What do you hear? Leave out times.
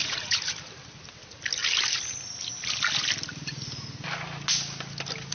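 Liquid dripping, trickling and pouring with some wet sloshing, in irregular strokes over a low steady hum.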